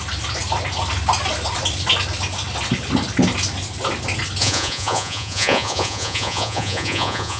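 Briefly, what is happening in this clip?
Steady hiss of light drizzle, with scattered small clicks.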